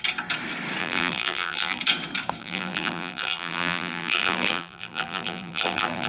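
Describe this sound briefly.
Aluminium tubing of a fishing cart being handled and fitted together by hand: irregular clicks, scrapes and knocks of metal on metal.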